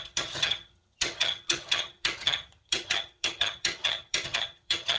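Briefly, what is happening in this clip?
Motorized fur-skinning rig pulling the hide off a hanging coyote carcass.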